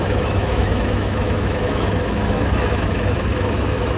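Steady low engine rumble with general street noise.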